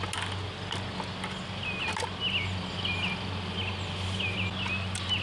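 Leafy branches being handled in plastic buckets: a few sharp clicks and knocks of twigs against the buckets, the loudest about two seconds in. Under it runs a low steady hum, and a bird chirps repeatedly in the second half.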